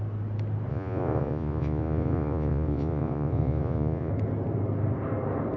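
Boeing 737-800 jet airliner flying overhead: a steady rushing jet-engine roar with a low hum under it, swelling about a second in.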